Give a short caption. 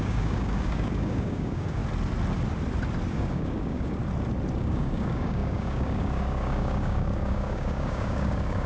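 Steady low rumble of a motorboat engine running, mixed with wind on the microphone.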